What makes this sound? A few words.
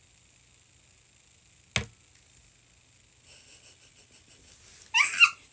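laugh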